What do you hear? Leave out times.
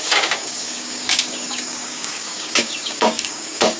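A knife chopping on a wooden log block.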